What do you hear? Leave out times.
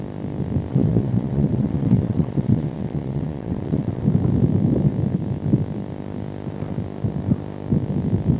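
A fishing boat's engine running with a steady low hum, under irregular low thuds.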